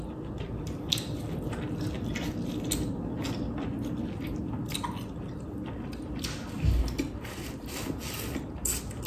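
Close-miked chewing of a piece of boiled corn on the cob, with many wet mouth smacks and clicks. A single low thud comes about six and a half seconds in.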